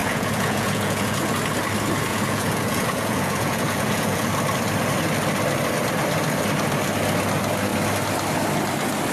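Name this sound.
combine harvester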